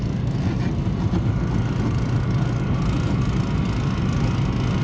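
Small gasoline engine of a portable hydraulic rescue-tool power unit running steadily at an even speed, with a single light click about a second in.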